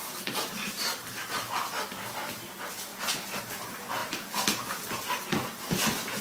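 Two dogs play-wrestling: soft dog vocal sounds and the scuffle of their bodies, with a few light knocks.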